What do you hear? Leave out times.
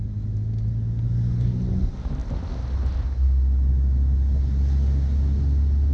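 Car engine and road noise heard inside the cabin while driving, a steady low drone.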